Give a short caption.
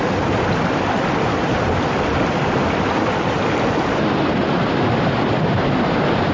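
A mountain stream swollen by typhoon rain rushing over rocks: a loud, steady wash of water.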